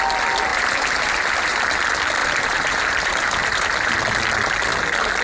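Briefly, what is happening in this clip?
Audience applauding.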